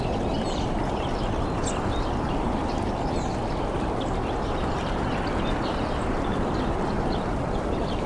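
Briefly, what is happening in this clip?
Steady rumble of tyre and wind noise from a vehicle driving along a road, with scattered short high chirps and ticks throughout.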